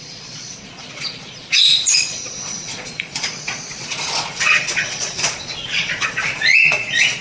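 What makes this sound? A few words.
lovebird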